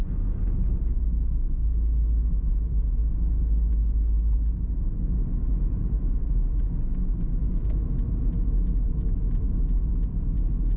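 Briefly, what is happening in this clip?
Steady low rumble of a car driving along the road, heard from inside the cabin: engine and tyre noise, with a couple of faint clicks.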